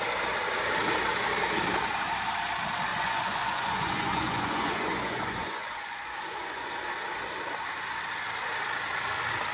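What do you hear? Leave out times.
Scania P230 garbage truck's diesel engine idling steadily, its low rumble growing and fading as the camera moves around the truck.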